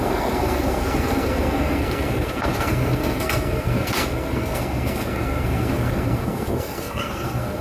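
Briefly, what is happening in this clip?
Steady low machinery hum, with a few sharp knocks and clicks from boots and gloved hands on the ladder and hatch as someone climbs down inside an enclosed free-fall lifeboat.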